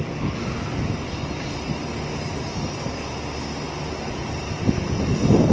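A steady mechanical drone with a hiss over it, like distant machinery or an engine. Louder, uneven low rumbles come in near the end.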